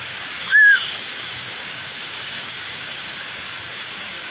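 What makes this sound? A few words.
whistle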